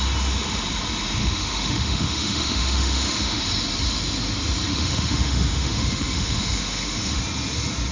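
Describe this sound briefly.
Light turbine helicopter running on the ground with its rotor turning: a steady engine roar with a thin high turbine whine that climbs slowly in pitch, and uneven low thuds underneath.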